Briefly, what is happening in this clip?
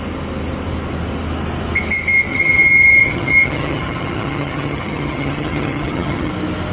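Bus engine and road noise heard from the driver's cabin while the bus is under way.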